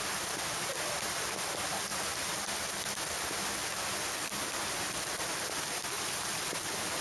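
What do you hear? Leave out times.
Heavy rain pouring down in a steady hiss, with scattered sharp ticks here and there.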